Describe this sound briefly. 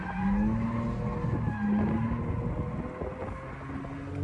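Drift car's engine revving up and down again and again while its tyres squeal and screech through the slides, heard from inside a car's cabin.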